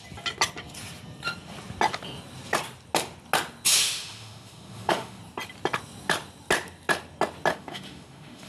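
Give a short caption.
Butcher's cleaver chopping goat meat on a wooden log block.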